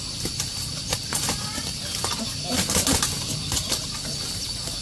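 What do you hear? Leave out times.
Scattered light knocks and clatter of a wooden-slat bird cage and bamboo being handled, with chickens clucking faintly in the background.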